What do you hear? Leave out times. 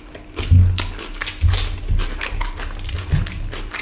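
Close-miked eating sounds: chewing and lip-smacking on mutton curry and rice eaten by hand, with irregular wet clicks, squelches and low thumps as meat is bitten off the leg bone and rice is mixed on the plate.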